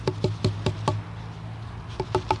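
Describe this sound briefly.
Irregular taps and knocks on a wooden branch, imitating a great spotted woodpecker feeding as it bashes around on branches looking for bugs: scattered clusters of a few quick taps separated by pauses, with no steady rhythm.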